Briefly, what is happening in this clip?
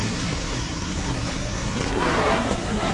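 Motorized bicycle's small engine running at road speed, heard through heavy wind rush on the microphone.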